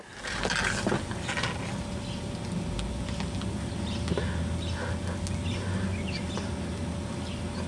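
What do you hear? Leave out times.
Outdoor ambience of small birds chirping over a low steady rumble.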